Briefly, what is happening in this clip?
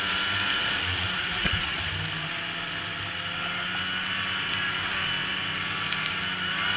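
Snowmobile engine running at a fairly steady speed.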